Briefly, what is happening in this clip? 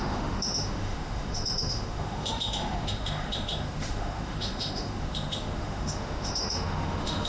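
European goldfinches (Carduelis carduelis major) calling: short, high twittering notes in quick clusters of a few notes, with brief pauses between them.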